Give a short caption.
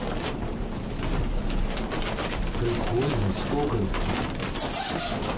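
Bats squeaking, among loud rustling and handling noise from someone moving about.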